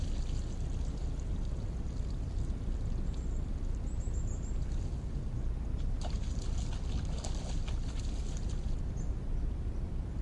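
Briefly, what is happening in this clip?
Sambar deer wading, pawing and splashing in a muddy wallow, water sloshing and dribbling in spells, over the steady hiss and low hum of a trail camera's microphone.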